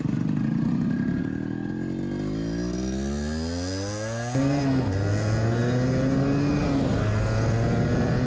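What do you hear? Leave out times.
Yamaha RX two-stroke single-cylinder motorcycle engine running steadily at idle. Later, with the rider aboard, the engine pulls away.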